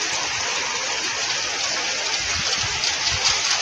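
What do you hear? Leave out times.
Small hail falling steadily, a constant hiss with a few faint ticks.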